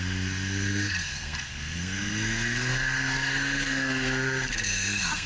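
Snowmobile engine revving as the sled ploughs through deep powder: the pitch drops about a second in, climbs to a high, held note, then falls away near the end before picking up again. A steady hiss of wind and snow rides over the engine.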